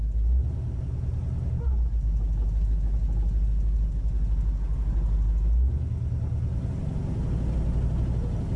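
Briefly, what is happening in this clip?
1967 Chevy II Nova panel wagon's engine heard from inside the cabin, running with a deep, low rumble.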